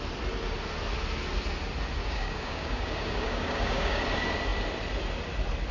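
Steady low rumble with a hiss of background noise, swelling slightly around the middle, where a faint thin high tone also rises.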